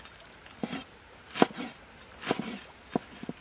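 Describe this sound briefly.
Large kitchen knife chopping vegetables (carrot, red chili, green onion) on a wooden cutting board.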